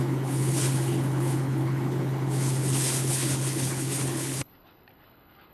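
Thin plastic bag rustling and crinkling as a cat runs and scrambles with it caught on its body, over a steady low hum and hiss. The noise stops abruptly about four seconds in, leaving only faint rustling.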